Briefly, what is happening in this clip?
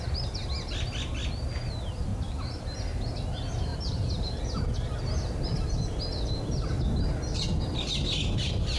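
Small birds chirping over a low rumble of wind on the microphone.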